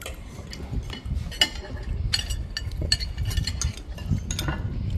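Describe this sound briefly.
Cutlery and dishes clinking at a meal: irregular light clicks and chinks of utensils against plates and bowls, over a low rumble.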